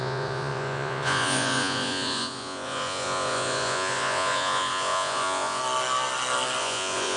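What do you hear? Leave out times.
Table saw with a stacked dado blade running, hogging a wide dado out of a reclaimed wood beam.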